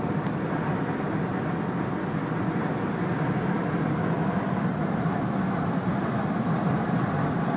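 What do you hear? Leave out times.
Chevy Tahoe driving past a tanker truck: steady road and engine noise that holds even throughout.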